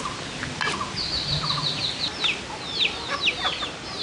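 A young chicken cheeping: a quick run of high chirps, then a string of short high peeps, each falling in pitch. Two sharp clinks of a ladle on the aluminium cooking pot come near the start.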